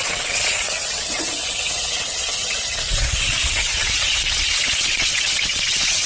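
Hot oil sizzling in a kadai with a steady high hiss, heated and ready for frying potatoes.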